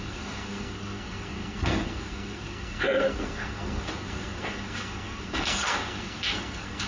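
Scattered knocks and clunks of things being handled, the loudest a sharp thud about one and a half seconds in, then a few lighter knocks and ticks, over a low steady hum.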